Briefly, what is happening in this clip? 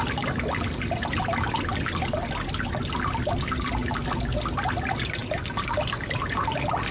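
Water trickling and dripping steadily from a leaking pipe, a continuous dense patter of many small drips.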